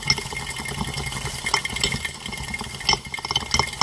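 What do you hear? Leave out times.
A plastic flying-saucer exercise wheel spinning under a running dwarf hamster.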